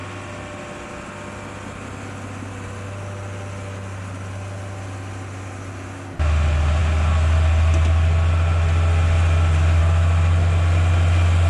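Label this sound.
bulldozer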